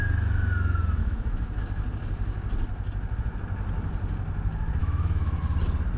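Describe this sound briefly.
Kawasaki Z400 parallel-twin engine running at road speed under wind rush.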